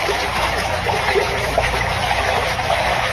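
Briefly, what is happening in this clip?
Water flowing and trickling steadily in a roadside drainage ditch.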